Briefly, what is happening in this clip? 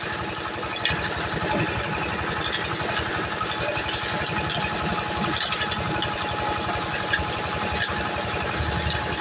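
Concrete mixer's engine running steadily with a rattle, its drum turning.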